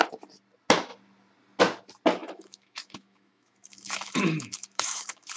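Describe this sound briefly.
Cardboard packaging and a plastic wrapper handled and unwrapped, a string of irregular crackles and crinkles.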